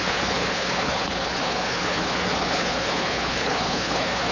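Steady background hiss with a low, even hum, like ventilation or air-conditioning noise in a large room.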